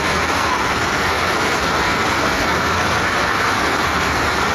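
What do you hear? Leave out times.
Steady rushing noise, with faint shouts of small children at play.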